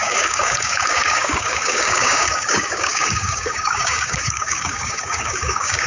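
Small sea waves lapping and washing against the rocks of a seawall, in irregular small surges.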